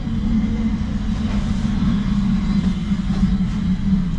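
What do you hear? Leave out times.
Steady low mechanical drone with a deep rumble beneath it, unbroken and without distinct knocks or clicks.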